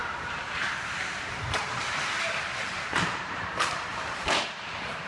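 Ice hockey play: skates scraping on the ice over rink noise, with four sharp clacks of sticks and puck in the second half, the loudest near the end as the puck is shot at the goal.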